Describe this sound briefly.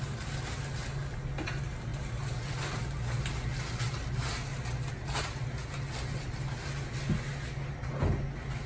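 Kitchen handling sounds at the stove: light clicks and knocks of a pan and utensils over a steady low hum.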